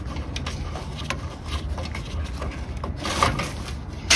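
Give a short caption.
Gloved hands handling bolts on a car's metal radiator frame support: scattered light clicks and rustles.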